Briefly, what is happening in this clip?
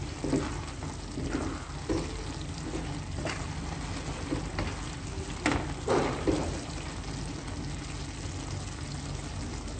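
Wooden spoon stirring thick bulgur pilaf in a pot, giving a run of soft knocks and scrapes against the pan over a faint steady background.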